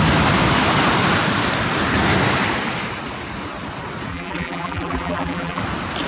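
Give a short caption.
Small Mediterranean waves washing onto the shore.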